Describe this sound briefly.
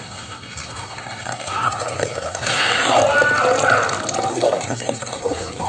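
Hot water poured in a steady stream from a kettle into a stainless steel pot of dried fava beans and split peas, splashing as the pot fills.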